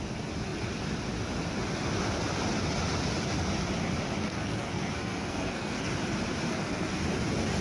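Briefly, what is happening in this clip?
Sea surf breaking and washing over rocks at the shoreline in a steady rush of foaming water, swelling and easing as each wave comes in.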